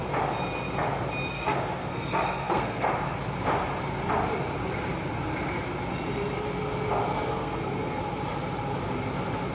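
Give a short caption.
Forklift running.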